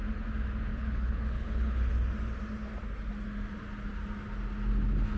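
Steady low rumble of a DB Class 1440 electric multiple unit approaching from a distance, mixed with road traffic, with a steady low hum throughout.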